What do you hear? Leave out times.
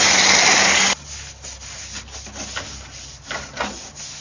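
Pressure washer spraying water and foam against a car's underbody sheet metal.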